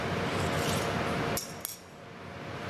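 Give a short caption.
A few light metallic clicks and taps as a metal ring mold is handled and set on a slate plate, over a steady noisy background hum.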